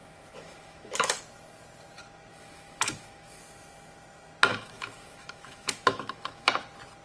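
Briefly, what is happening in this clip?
Walnut and Osage orange workpieces being handled and set down while they are marked with a pencil.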